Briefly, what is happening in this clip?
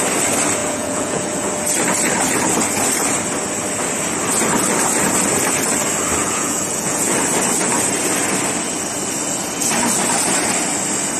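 Corrugated-cardboard partition assembly machine running at production speed.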